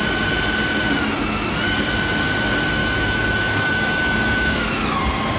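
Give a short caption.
EMCO Turn 425 MC CNC twin-spindle lathe running: a whining drive tone that glides up in pitch, holds, dips and rises again several times, over a steady machine hum.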